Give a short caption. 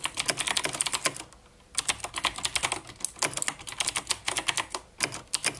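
Fast, continuous typing on a Corsair Strafe RGB mechanical keyboard with clicky Cherry MX Blue switches.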